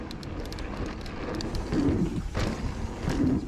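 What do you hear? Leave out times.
Riding noise of a mountain bike descending a rocky downhill trail, heard from the rider: wind rumble on the helmet microphone and tyres on dirt and rock grow louder as speed builds, with constant rattling and clicking from the bike.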